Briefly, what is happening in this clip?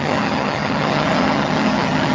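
Class 165 diesel multiple unit pulling away from a station.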